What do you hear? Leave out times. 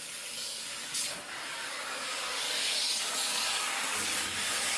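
Fiber laser cutting machine's cutting head jetting assist gas with a loud hiss as it cuts sheet metal.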